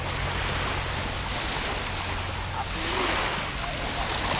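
Wind noise on the microphone over small waves washing onto a sandy beach: a steady, even hiss with a low rumble underneath.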